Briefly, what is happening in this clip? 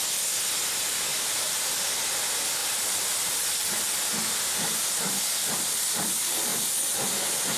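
Double-headed LMS steam locomotives, a Black Five and a Jubilee, passing slowly.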